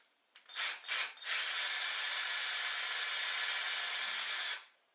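Cordless drill drilling a pilot hole into MDF: two short blips of the trigger, then a steady run of about three seconds that stops suddenly.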